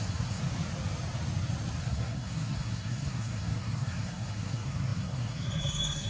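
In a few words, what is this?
noise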